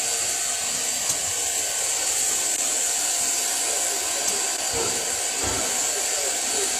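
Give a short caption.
Pere Marquette 1225, a 2-8-4 Berkshire steam locomotive, hissing steadily as it vents steam.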